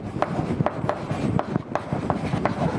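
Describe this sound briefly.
Chalk writing on a blackboard: a quick, uneven run of sharp taps with scratchy rubbing between them as the chalk strikes and drags across the board.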